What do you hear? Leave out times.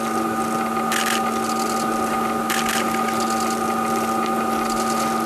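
A steady mechanical hum holding several pitches.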